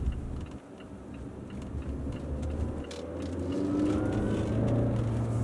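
A Mazda CX-9 SUV driving, with a steady low rumble. About halfway through, its engine note rises in pitch and grows louder, then eases near the end.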